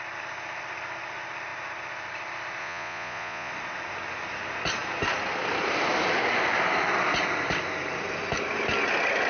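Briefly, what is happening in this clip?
KiHa 183-series diesel express train approaching slowly, its engine drone growing steadily louder.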